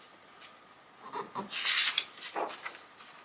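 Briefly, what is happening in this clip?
Pages of a hardcover dummy photobook being turned by hand one after another. Each turn makes a papery swish or rustle.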